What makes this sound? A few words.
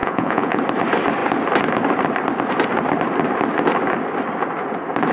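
fireworks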